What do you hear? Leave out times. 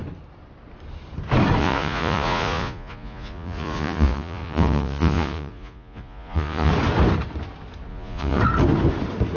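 Metal knocks.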